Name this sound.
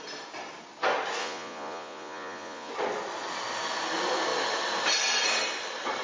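steam engine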